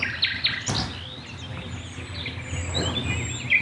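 Small birds chirping faintly in the background, a scatter of short quick calls with no steady rhythm.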